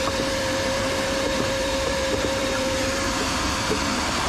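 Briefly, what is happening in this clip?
Ridgid wet/dry shop vacuum running steadily with a constant whine, its hose sucking dirty water and debris out of a rooftop air conditioner's condensate pan.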